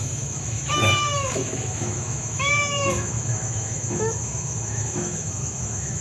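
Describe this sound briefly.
A domestic cat meowing.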